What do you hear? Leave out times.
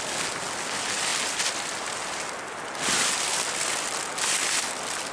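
Nylon shell of a down sleeping bag rustling in several short swishes as a person shifts and lies down in it, over a steady background hiss.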